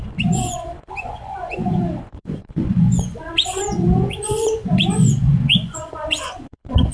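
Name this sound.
baby monkey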